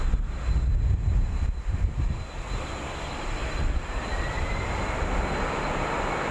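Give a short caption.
Boeing 767-300 twin-jet airliner landing.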